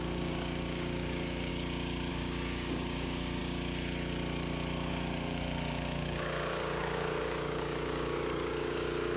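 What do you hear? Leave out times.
Briggs & Stratton gas pressure washer running steadily, its engine under load while the wand sprays water through a white tip, with the hiss of the spray.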